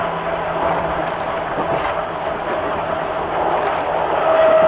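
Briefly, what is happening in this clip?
DT3-E U-Bahn train slowing into a station, heard from behind the driver's cab: a whine from the electric drive falls steadily in pitch as the train brakes, over a steady rumble of wheels on rail.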